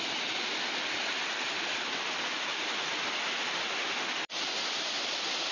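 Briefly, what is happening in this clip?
Waterfall rushing: a steady hiss of falling water.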